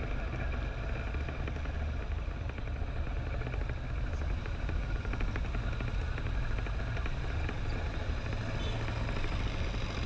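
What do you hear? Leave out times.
Kawasaki Versys motorcycle running at low speed through town, engine and road noise under a heavy low rumble.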